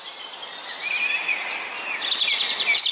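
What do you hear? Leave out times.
Songbirds singing over a steady outdoor hiss.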